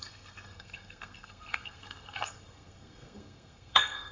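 Water poured from a steel tumbler into a glass bowl of gel water beads, splashing and filling for about three seconds before stopping. About four seconds in comes a single sharp clink with a brief ring.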